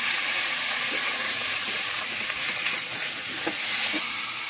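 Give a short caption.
Chopped kohlrabi and potato sizzling in hot oil in a wok.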